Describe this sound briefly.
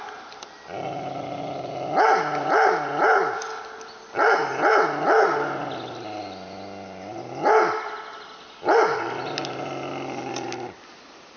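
A dog barking in repeated series of sharp, loud barks at white-sheeted 'ghost' figures during a dog mentality test.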